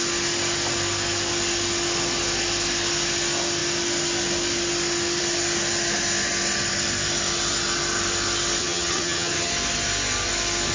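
Double-spindle multi-blade rip saw running under load as wooden slabs are fed through it: a loud, steady machine noise with a steady whine over it that briefly drops out near the end.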